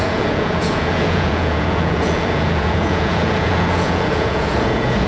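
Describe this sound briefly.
Diesel work locomotive hauling R188 subway cars slowly through an underground station, its engine giving a steady low drone.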